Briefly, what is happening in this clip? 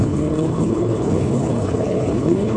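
A stream of sportbike engines passing one after another, riders revving and accelerating through the gears, so that many overlapping engine notes climb and fall as each bike goes by.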